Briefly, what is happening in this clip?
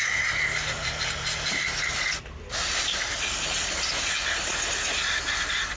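Aerosol carburetor cleaner hissing out of the can in three long sprays.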